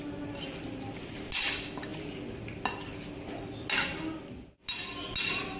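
Steel spoon clinking against the side of a bowl while mixing raw prawns into a thick chilli paste: five sharp, irregular clinks, the last one loudest.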